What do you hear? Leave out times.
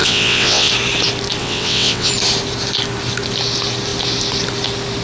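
German Shorthaired Pointer licking himself: faint wet licking and smacking with scattered small clicks, over a steady low hum.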